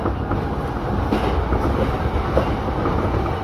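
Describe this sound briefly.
Hankyu electric train running on the track, its wheels clicking irregularly over rail joints, heard from the driver's cab. The running noise grows gradually louder.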